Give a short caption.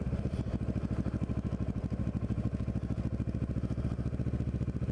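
Kawasaki Ninja 650R's parallel-twin engine running as the bike rolls slowly, with an even pulsing beat.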